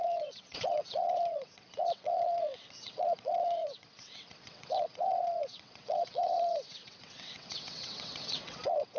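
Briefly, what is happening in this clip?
Spotted doves cooing, short falling coo notes in phrases of three to five, repeated over and over. Faint small-bird chirps and a few short bursts of hissing noise are behind them.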